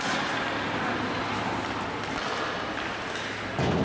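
Ice hockey play in a rink: skate blades scraping the ice and sticks clacking over a steady rink din, with a heavy thud near the end.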